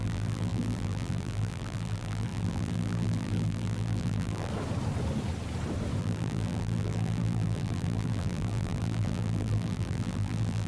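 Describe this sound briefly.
Heavy rain falling steadily, with low thunder rumbling through it and swelling and fading several times.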